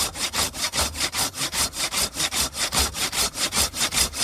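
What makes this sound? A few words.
hand saw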